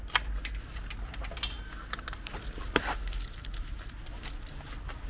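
A bunch of keys on a key ring jangling and clinking as they are handled, in a run of small sharp clicks, the loudest about two and a half seconds in and again near the end.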